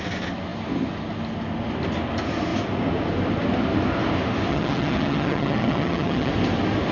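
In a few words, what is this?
bus engine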